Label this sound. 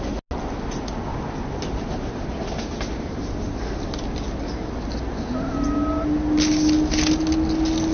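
leaves rustling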